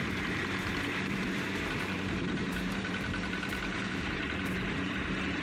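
Kubota ZT155 single-cylinder diesel engine on a two-wheel walking tractor, running steadily at an even pitch while it pulls a loaded rice trailer.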